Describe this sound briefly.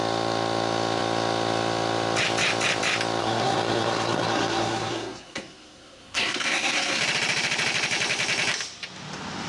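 Craftsman pneumatic impact wrench running in long bursts, whining and hammering as it drives the strut's lower mounting bolts home.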